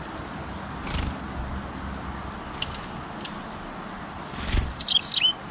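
Small songbirds calling with short, high, thin chirps scattered throughout, building to a quick burst of loud high chirps that fall in pitch near the end. Two brief low rushes of sound come about a second in and just before the burst.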